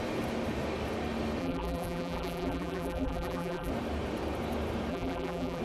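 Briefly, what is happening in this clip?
Shatabdi Express passenger train pulling into a station platform: the steady, even rumble of its coaches' wheels and running gear on the rails with a low drone, heard from an open coach door.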